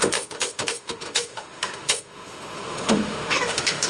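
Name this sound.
construction work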